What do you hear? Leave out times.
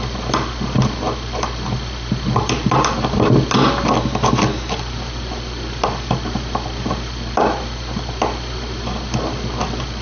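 Lock pick working the pins of a euro-profile cylinder lock held under a tension wrench, making irregular small metallic clicks and crunching.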